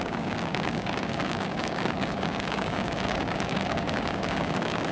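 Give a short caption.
Steady hiss of rain falling.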